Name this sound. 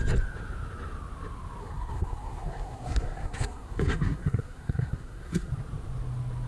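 siren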